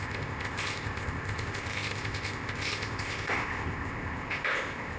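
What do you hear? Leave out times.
A few light plastic clicks and taps from handling a graphics tablet, its pen and USB cable.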